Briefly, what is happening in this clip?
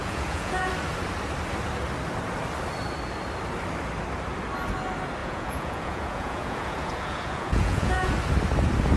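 City street ambience: steady distant traffic noise with a few brief high tones.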